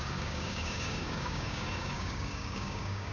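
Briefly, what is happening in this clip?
Steady low rumble of street traffic.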